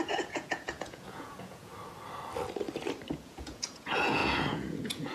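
Eating noodles from a stainless steel bowl: chopsticks tick against the bowl a few times, then a loud slurp lasting about a second, about three and a half seconds in.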